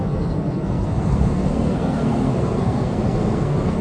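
Steady hum of city street traffic, with motorbikes and cars running on the road alongside.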